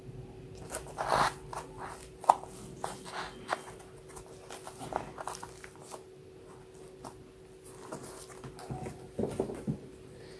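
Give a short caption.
Soft rustling and scattered light clicks of mesh sneakers being handled, flexed and turned over by hand, with a few sharper taps, over a faint steady hum.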